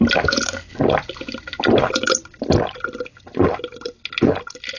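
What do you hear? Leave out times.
Close-up chewing of king crab meat scooped from the shell.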